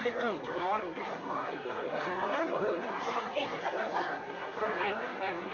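Crowd chatter: many people talking and calling out over one another at once, with no break.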